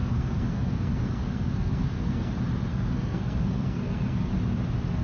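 Steady low rumble of motorcade SUVs' engines and tyres as the vehicles drive slowly past.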